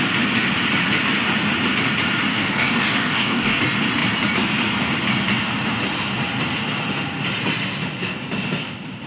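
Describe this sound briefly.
Pakistan Railways AGE30 diesel locomotive 6009 hauling a passenger train past at speed.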